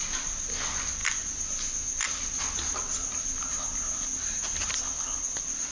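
Crickets trilling in one steady high note. About a second in come two sharp clicks, a second apart, the loudest sounds here.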